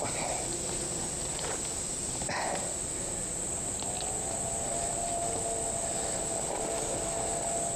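Steady high-pitched insect chorus, with a few short rustles and knocks of a mountain bike being handled in thick brush, one at the start and one about two seconds in.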